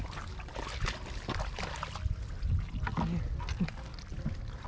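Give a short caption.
Wet squelching and trickling of shallow water and mud underfoot, with many small scattered taps and knocks.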